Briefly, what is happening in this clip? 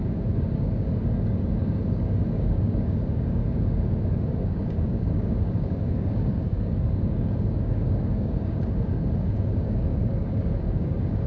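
Jet airliner's engines at climb power with the rush of airflow, heard inside the cabin just after takeoff: a steady, dense low rumble with a faint constant hum above it.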